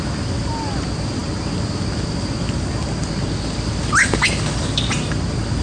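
A few quick, high bird chirps sweeping up in pitch about four seconds in, the loudest sounds here, over a steady high-pitched insect drone.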